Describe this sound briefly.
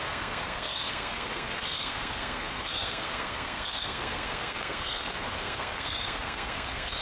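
Steady rain hiss.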